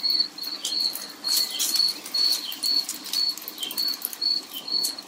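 Crickets chirping steadily outdoors in the evening, a high-pitched chirp repeated evenly about two to three times a second.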